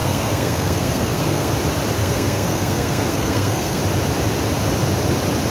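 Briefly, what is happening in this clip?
Waterfall and the white-water rapids below it rushing over boulders: a steady, loud, unbroken rush of falling water.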